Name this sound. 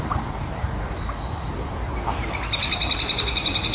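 bird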